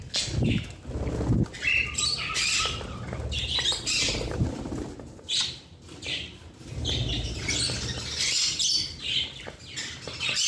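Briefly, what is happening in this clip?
A small flock of budgerigars chattering and calling at close range in uneven bursts.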